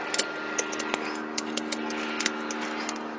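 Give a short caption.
Torque wrench ratcheting on crankshaft main bearing cap bolts: sharp, irregular metal clicks.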